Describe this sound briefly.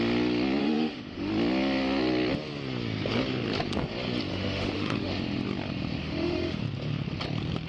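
Dirt bike engine heard from a camera mounted on the bike, revving hard and falling back again and again as the rider accelerates, shifts and rolls off through the corners of a motocross track.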